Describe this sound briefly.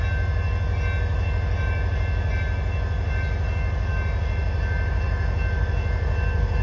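EMD SD40-2 diesel locomotive rolling past at a crawl, its engine a steady low rumble.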